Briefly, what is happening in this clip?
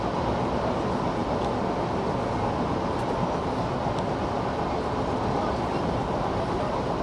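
Electric commuter train running at speed, heard from inside the carriage.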